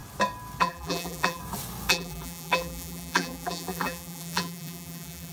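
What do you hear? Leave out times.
Wooden spatula stirring chopped garlic in a nonstick wok over a light sizzle of frying.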